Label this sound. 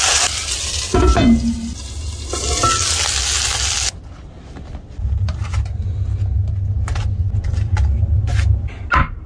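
frying food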